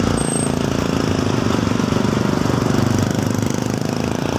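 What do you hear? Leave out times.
SYM K-Blade 125 motorcycle engine running with road and wind noise while riding in traffic.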